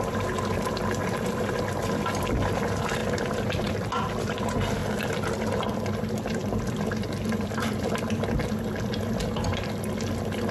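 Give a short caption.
Mutton cooking down in butter and its own juices in a pot, bubbling and sizzling steadily with fine crackles, over a steady low hum.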